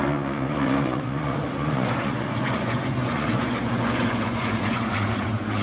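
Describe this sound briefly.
Formation of Spitfires and a Hawker Hurricane flying past, their Rolls-Royce Merlin V12 piston engines running together in a loud, steady propeller-aircraft drone.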